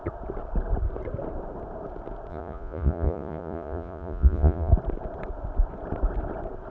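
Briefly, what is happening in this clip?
Muffled water noise picked up by a camera held underwater.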